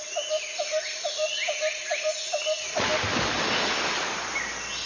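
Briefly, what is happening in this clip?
Woodland ambience: songbirds calling in repeated short chirps and quick sweeping phrases.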